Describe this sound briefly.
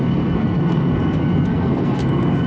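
Steady cabin noise inside a Boeing 737-800 in flight: the CFM56 jet engines and the rush of air past the fuselage, with a faint high steady whine over it.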